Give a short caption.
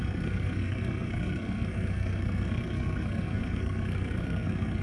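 Ice cream van's engine idling steadily with an even low hum.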